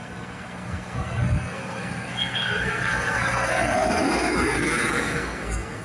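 Tractor driving past close by: its engine and tyre noise build to a peak about four and a half seconds in, then fade as it moves away.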